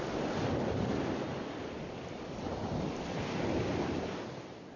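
Wind buffeting the microphone: a rushing rumble that swells twice and eases off.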